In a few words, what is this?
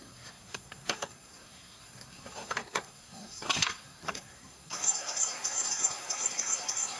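wooden pieces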